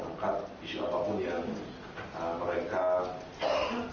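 Only speech: a man talking into a microphone in a small room.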